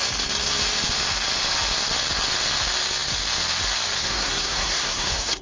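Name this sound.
welder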